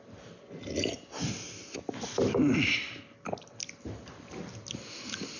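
A man sipping and swallowing coffee from a mug, with wet mouth noises. About two and a half seconds in comes a short falling vocal sound, then faint clicks.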